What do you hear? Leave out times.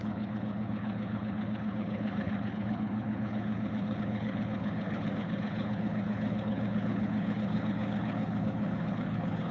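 Diesel-electric locomotives at the head of a BNSF coal train (GE ES44AC leading, with an EMD SD70MAC and a GE ES44C4) running as they approach. Their engines make a steady low drone that grows gradually louder.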